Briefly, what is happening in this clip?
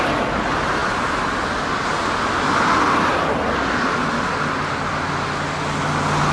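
Transall C-160D's twin turboprops on landing approach: a steady propeller drone under a high turbine whine, growing louder as the aircraft nears.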